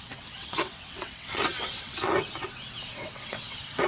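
Heavy portable vehicle-weighing plates being set down and shifted on asphalt: four sharp knocks, the loudest about halfway through. Faint bird chirps can be heard behind them.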